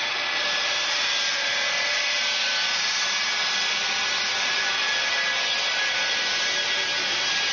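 Shockwave jet truck's three Westinghouse J34 turbojet engines running at a steady, loud roar, with a high whine riding on top.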